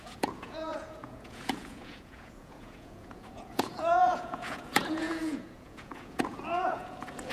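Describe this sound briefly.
Tennis rally on a clay court.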